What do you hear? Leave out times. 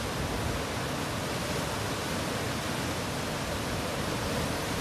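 Steady rushing of river whitewater breaking on a standing river wave.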